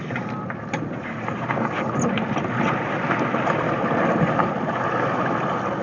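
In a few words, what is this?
sailboat hull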